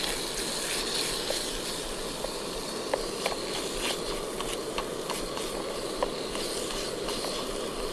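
Venison and diced onion sizzling in a frying pan over a gas-canister camp stove, stirred with a wooden spatula: a steady sizzle with scattered small crackles and scrapes.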